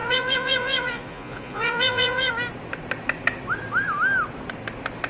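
Indian ringneck parakeet calling: two long, drawn-out calls of about a second each. They are followed by a string of sharp clicks, a short wavering whistle and more clicks.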